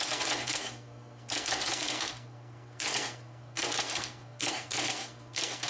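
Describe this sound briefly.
IBM Personal Selectric electric typewriter being typed on, its type-ball element clacking against the paper.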